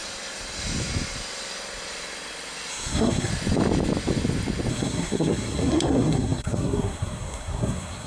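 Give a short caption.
Wind buffeting the camera microphone in uneven gusts: low rumbling blasts that come and go.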